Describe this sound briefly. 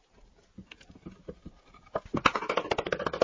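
Bench-work sounds of gluing up an oak dovetail joint: a glue brush scrubbing in the sockets and the joint being knocked together with a mallet.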